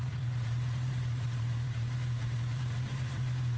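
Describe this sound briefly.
Suzuki GSX1100 Katana's air-cooled inline-four engine idling steadily on its first run after a total rebuild.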